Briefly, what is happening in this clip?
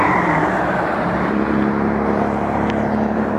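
Highway traffic with a heavy truck approaching.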